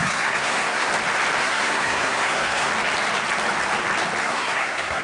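Audience applauding, a steady mass of clapping that thins out near the end.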